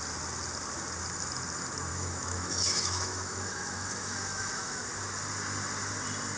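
Steel ladle clinking and scraping in a metal cooking pan while curry is spooned into a serving bowl: two short clinks, the louder about two and a half seconds in, the other near the end, over a steady low hum.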